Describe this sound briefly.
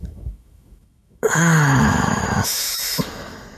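A man's wordless groans and sighs of dismay.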